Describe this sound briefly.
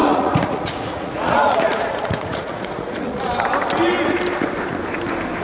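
Football players' voices calling out across a large indoor hall, with a few dull thuds of the ball being kicked on artificial turf.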